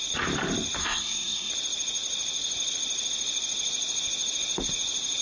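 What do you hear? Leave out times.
Crickets chirring steadily in a high trill, as a night-time ambience.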